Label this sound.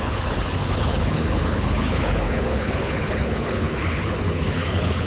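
traffic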